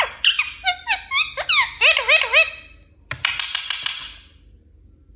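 Indian ringneck parakeet chattering: a rapid run of short pitched calls that arch up and down in pitch, then a fast burst of sharp clicks about three seconds in.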